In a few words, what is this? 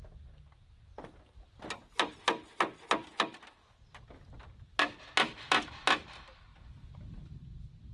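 bamboo knocking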